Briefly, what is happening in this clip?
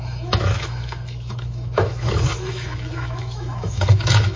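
A plastic spoon stirring and scraping moist cornbread dressing in a disposable aluminium foil pan, with a few sharp taps and scrapes of the spoon against the foil.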